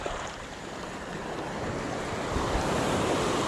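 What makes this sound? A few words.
ocean waves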